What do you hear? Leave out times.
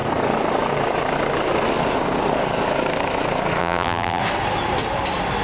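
Riot street noise: a crowd's voices and shouts, not clear as words, over a steady engine drone.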